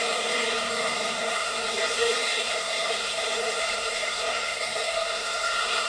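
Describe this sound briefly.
A 250-size racing quadcopter's four Emax MT2204 2300KV brushless motors with Gemfan 5x3 three-blade props, whining steadily in flight. The pitch wavers up and down a little as the throttle changes.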